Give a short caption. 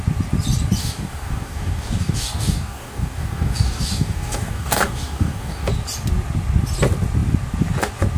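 Hands handling a new iPad and its cardboard box.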